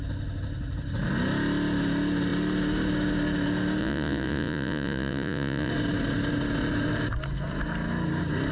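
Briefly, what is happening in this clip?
Big-block V8 engine of an off-road race car heard from inside its cockpit.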